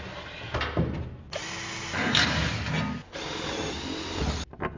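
Cordless drill running twice, each run about a second and a half, fixing a plywood board to a shelving rack, after a couple of knocks as the board is set in place.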